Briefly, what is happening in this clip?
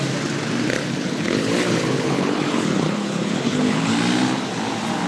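Supermoto motorcycle engines running, their pitch rising and falling as the throttle is blipped, with people's voices mixed in.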